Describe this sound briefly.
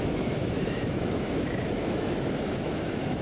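Surf breaking and foam washing up a sandy beach, with wind buffeting the microphone and a few faint high chirps.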